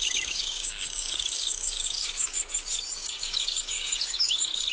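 Tropical rainforest ambience: many small birds chirping and calling, with a high, steady insect trill that starts about a second in.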